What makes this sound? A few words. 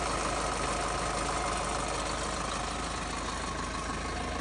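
bulldozer engine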